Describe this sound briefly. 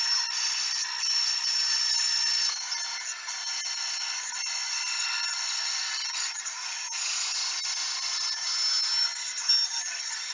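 HAIS band saw cutting a block of wood.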